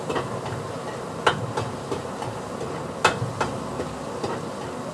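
A cooking utensil stirring in a pot on the stove, with a few sharp, irregular knocks as it strikes the pot's side.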